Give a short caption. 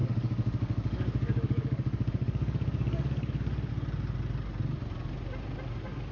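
Road traffic.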